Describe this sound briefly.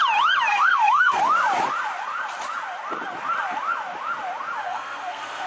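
Loud rushing road noise with an engine note rising a few times.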